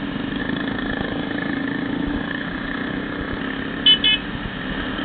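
Small motorcycle engine running steadily at cruising speed, with two quick, high beeps close together about four seconds in.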